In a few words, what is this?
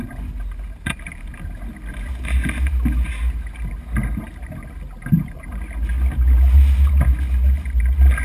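wind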